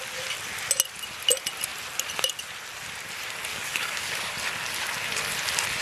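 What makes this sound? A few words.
frying pan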